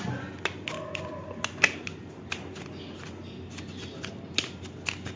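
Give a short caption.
Paintbrush bristles brushing sawdust off a plastic drill-to-reciprocating-saw adapter: a run of light, scratchy strokes and small clicks as the adapter is turned in the hand.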